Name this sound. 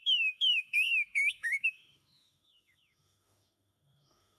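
magpie-robin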